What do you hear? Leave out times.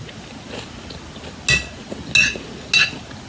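Close-miked chewing of a mouthful of fried rice, with soft crunches.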